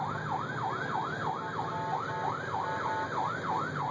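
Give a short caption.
Rescue truck's siren running code 3, heard from inside the cab over the truck's engine.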